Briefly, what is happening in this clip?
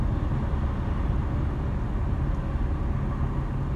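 Car driving: steady engine and road noise.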